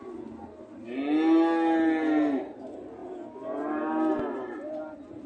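Cow mooing twice: a long, loud moo about half a second in, then a shorter, fainter one about three and a half seconds in.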